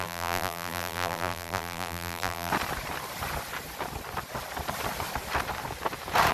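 Hurricane Ian's gusting wind buffeting a sailboat's cockpit enclosure and rumbling on the microphone, with rain and spray spattering irregularly on the clear panels. A louder spatter of water comes about six seconds in.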